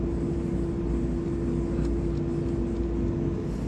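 A steady machine hum: one held tone over a low rumble, unchanging throughout.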